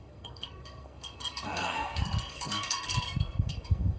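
Chime-like metallic ringing, several steady tones sounding together, swelling about halfway through and fading near the end. Gusts of wind rumble on the microphone from the middle on.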